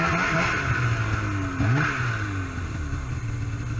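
Snowmobile engine running under throttle, its pitch rising and falling as the throttle is worked. About two seconds in it gives one quick sharp rev, then runs steadier at a lower pitch.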